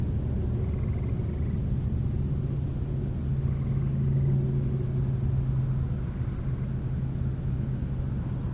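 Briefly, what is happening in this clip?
Night insects, crickets among them, trilling in a steady high-pitched chorus.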